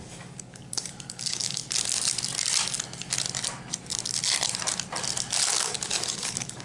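Foil wrapper of a Pokémon trading card booster pack being torn open and crinkled by hand. It crackles in bouts from about half a second in, loudest in two stretches.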